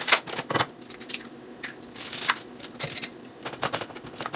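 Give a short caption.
Wire whisk clicking and rattling against a mixing bowl in quick bursts as brownie batter is whisked by hand.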